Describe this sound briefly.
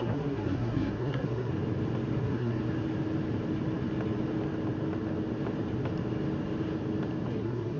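Steady drone of a car ferry under way: its engines and machinery give a constant hum over a low rumble.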